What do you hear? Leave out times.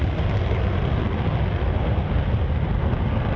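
F-16 Fighting Falcon jet engine at high power during a takeoff.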